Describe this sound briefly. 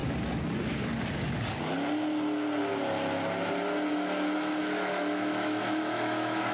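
Lifted mud truck's engine revving hard as it plows through deep mud. First there is a rough, loud roar.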